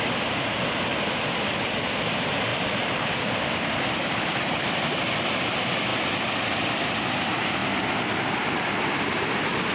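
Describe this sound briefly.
Torrential rain and rushing floodwater, a steady dense rush of water.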